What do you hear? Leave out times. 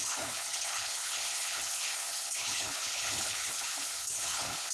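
Masala paste frying in oil in a metal kadai, sizzling steadily while a wooden spatula stirs it, scraping and knocking against the pan now and then. This is the kosha stage, the spices being fried down in the oil.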